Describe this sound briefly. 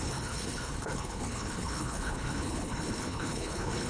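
Steady low rumble of a bicycle ride along a paved cycle track.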